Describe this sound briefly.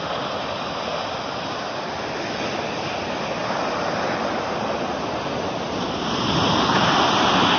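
Sea surf breaking on a sandy beach: a steady wash of waves.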